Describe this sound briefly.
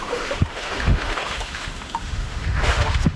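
Shallow, muddy water sloshing and splashing as people wade through it, with several sharper splashes over a low rumble.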